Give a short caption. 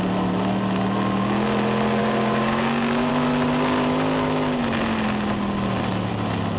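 Dirt late model race car's V8 engine heard from inside the cockpit.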